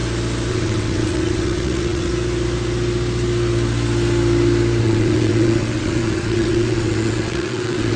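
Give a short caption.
Long-reach excavator's diesel engine running steadily.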